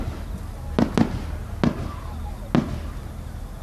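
Aerial firework shells bursting: five sharp bangs, two of them close together, spread unevenly over about three seconds, each trailing off in a short echo.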